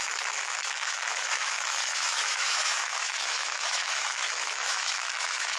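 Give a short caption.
Steady rain falling, an even hiss made of many small drop ticks.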